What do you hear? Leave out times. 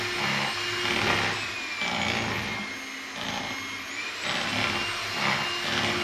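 Handheld electric kitchen mixer running, its beaters whirring through cake batter in a bowl.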